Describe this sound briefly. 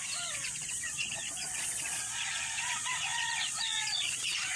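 Chicks and young chickens peeping and clucking.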